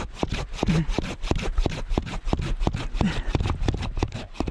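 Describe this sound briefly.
A folding pruning saw with a curved, toothed blade cutting through a small log in quick, even back-and-forth strokes.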